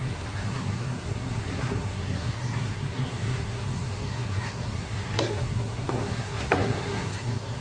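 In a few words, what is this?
spoon on pot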